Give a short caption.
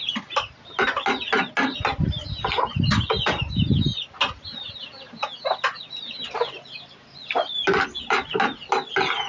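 A spoon clinking and scraping on a plate during a meal.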